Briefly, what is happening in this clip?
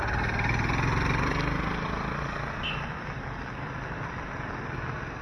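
Street traffic ambience on a rain-wet road: vehicles passing with a steady engine hum.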